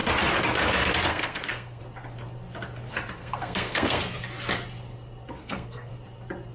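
A bag of dextrose powder crinkling and rustling for about two and a half seconds as it is handled and scooped from, then a few scattered light clicks and taps. A low steady hum runs underneath.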